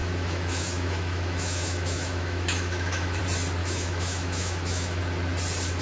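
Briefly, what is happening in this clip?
Aerosol can of Rust-Oleum Peel Coat hissing as it sprays a medium-wet coat, in passes broken by brief pauses, over the steady hum of a ventilation fan.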